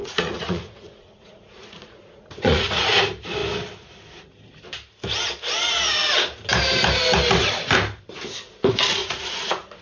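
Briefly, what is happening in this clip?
Knocks, clicks and short squeaks of wood and tools being handled.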